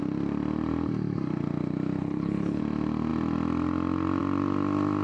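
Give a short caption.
Royal Enfield Hunter 350's 349 cc single-cylinder air-cooled engine breathing through an aftermarket megaphone exhaust.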